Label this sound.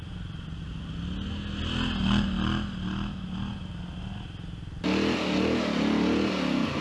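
ATV engine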